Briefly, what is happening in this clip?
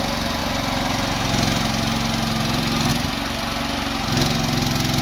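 Small engine of an MS-TL116 mini loader running steadily as the loader drives and handles a round hay bale.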